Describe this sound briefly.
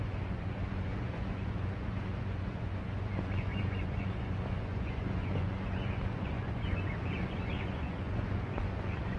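Steady hiss and low hum of an old 1930s film soundtrack.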